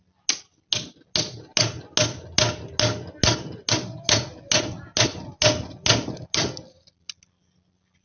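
A hammer strikes the back of a knife blade held against a cow's hoof, driving it into the hoof horn. About fifteen sharp, evenly spaced knocks come at a little over two a second, each with a short ring, and stop about six and a half seconds in.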